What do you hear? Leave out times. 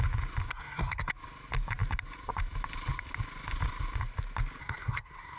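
Dirt bike engine running under way on a rough trail, muffled as heard by an on-board action camera, with frequent irregular knocks and rattles from the bumps.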